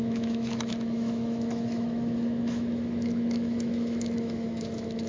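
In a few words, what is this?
engine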